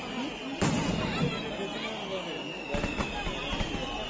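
Aerial firework shells bursting: one sharp bang about a second in, then several smaller pops near the end.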